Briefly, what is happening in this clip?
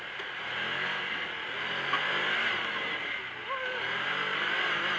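Can-Am Commander 800 side-by-side's Rotax V-twin engine driving along a dirt trail. The engine pitch climbs and drops back several times as the throttle is worked, over a constant rushing noise.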